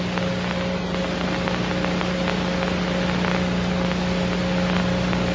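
Steady low electrical hum with a fainter higher tone under an even hiss of static, with scattered faint clicks and crackles: the dead-air noise of an old broadcast or tape recording.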